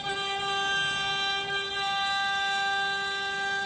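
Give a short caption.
CNC router spindle with its bit cutting a fibreboard cabinet-door panel: a steady high whine over the rushing noise of the cut.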